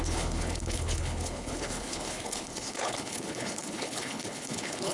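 Wood fire crackling on an open grill hearth, a steady crackling hiss with scattered pops, and a single sharp knock about three seconds in.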